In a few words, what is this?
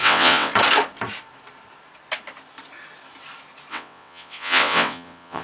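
knocking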